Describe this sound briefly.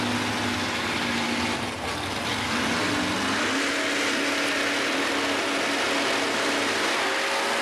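Two drag race cars' engines idling and rumbling at the starting line, with short revs.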